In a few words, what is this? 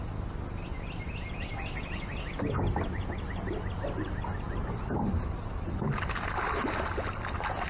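fish splash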